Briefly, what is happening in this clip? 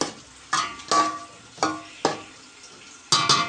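A spoon stirring chopped tomatoes and peppers in a large metal pot, mixing in the salt just added: about nine sharp scrapes and knocks against the pot's side, each with a short metallic ring.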